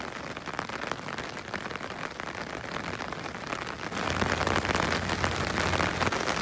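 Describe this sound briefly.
Steady rain falling on wet roads and roadside trees, an even hiss with no pauses.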